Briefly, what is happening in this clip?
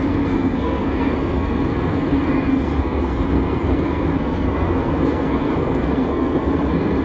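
Metro train running between stations, heard from inside the carriage: a steady running noise of wheels and traction motors.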